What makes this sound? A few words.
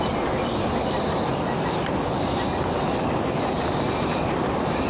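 insect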